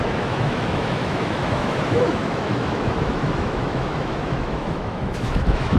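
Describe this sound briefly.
Steady rushing of a fast-flowing creek, with wind buffeting the camera microphone.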